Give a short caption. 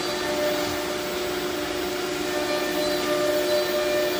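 Steady hum of running CNC router machinery, with a couple of constant tones over an even rushing noise.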